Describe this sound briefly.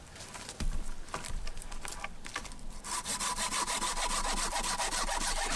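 Hand saw cutting pine firewood in quick, even back-and-forth strokes.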